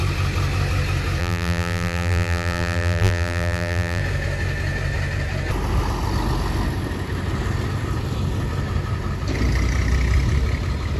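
Pickup truck engine running steadily at low revs as it tows a boat trailer over wet pavement.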